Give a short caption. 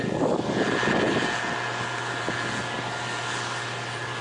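Case IH 2388 combine's diesel engine and threshing machinery running steadily while harvesting soybeans, a continuous drone with a steady low hum and a faint high whine.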